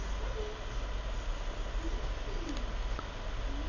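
Steady low hum and faint hiss of a computer recording microphone, with a single mouse click about three seconds in.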